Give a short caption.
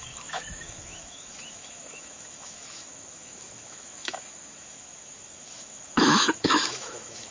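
A person coughing: two coughs close together.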